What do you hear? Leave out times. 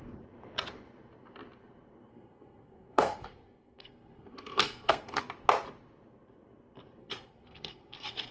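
LEGO plastic bricks being handled and pressed onto a model: a long run of sharp, irregular clicks and small rattles.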